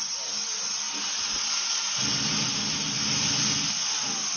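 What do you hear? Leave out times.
Steady, even hiss.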